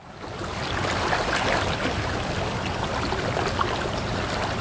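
River water running, a steady rushing sound that fades in over about the first second.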